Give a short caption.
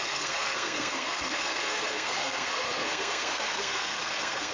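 Pieces of tofu deep-frying in hot oil.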